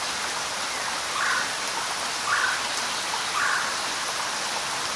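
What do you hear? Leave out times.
Steady rain falling, an even hiss of many drops.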